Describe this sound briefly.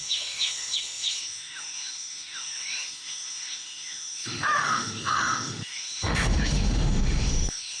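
Outdoor nature ambience: a steady, pulsing chorus of insects with birds calling.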